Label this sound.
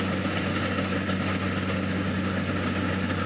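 combine harvester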